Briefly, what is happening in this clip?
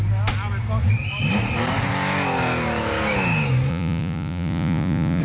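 Classic Porsche 911 air-cooled flat-six engine idling steadily during a pit-lane driver change.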